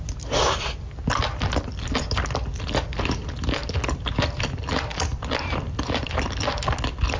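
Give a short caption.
Close-miked chewing of octopus and rice balls in spicy sauce: a steady run of wet, sticky mouth clicks and smacks.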